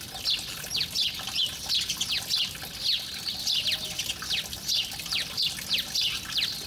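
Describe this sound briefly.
A flock of house sparrows chirping.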